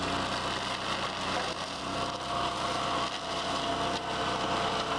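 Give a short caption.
BCS 749 walk-behind tractor's 13-horsepower Honda gas engine running steadily under load while its Berta 26-inch flail mower chops through dry cornstalks and vines.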